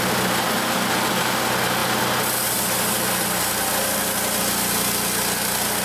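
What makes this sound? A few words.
sawmill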